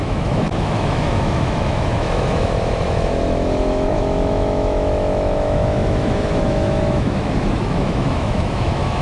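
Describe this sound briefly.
KTM 690 SMC R's single-cylinder LC4 engine accelerating on the road, its note climbing in several long pulls and dropping back between them.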